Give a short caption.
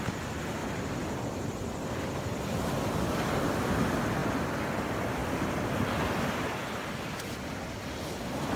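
Sea waves breaking and washing up a sand beach.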